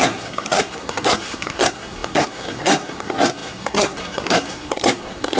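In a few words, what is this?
marching footsteps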